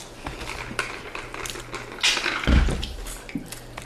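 Light clicks, taps and rustles of food containers and utensils at a meal table, with one loud thump on the tabletop about two and a half seconds in.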